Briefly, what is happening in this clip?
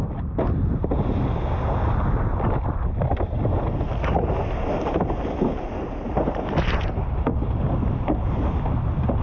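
Wind buffeting the microphone over the rush and spray of water from a cable-towed wakeboard cutting across the lake.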